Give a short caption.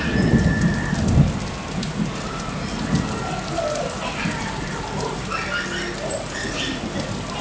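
Steady splashing and trickling of water.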